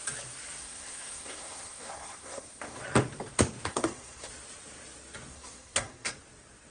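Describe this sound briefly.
Something frying in a wok on a portable gas stove, a steady sizzle that slowly fades. A metal spatula stirs and clinks against the pan.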